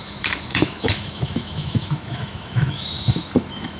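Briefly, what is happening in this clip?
Handling noise from a printed circuit board with large electrolytic capacitors fitted.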